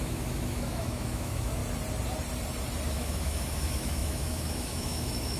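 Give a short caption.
Diesel coach buses idling in a row, a steady low rumble.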